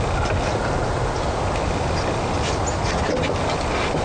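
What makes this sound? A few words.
wood pieces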